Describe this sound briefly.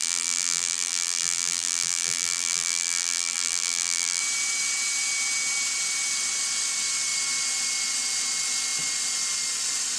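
Cordless drill boring a knob hole into a wooden cabinet door, its motor whining steadily with the pitch slowly drifting down.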